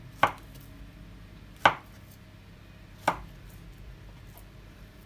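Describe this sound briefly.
A kitchen knife cutting through a rolled puff pastry log and knocking on the worktop.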